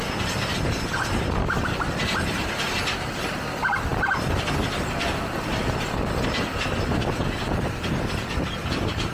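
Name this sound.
road traffic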